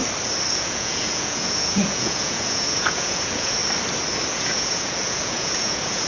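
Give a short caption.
Steady, high-pitched insect chorus, a continuous even drone.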